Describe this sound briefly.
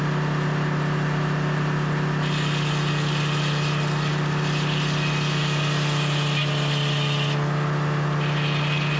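Circular sawmill running steadily with a constant machine tone.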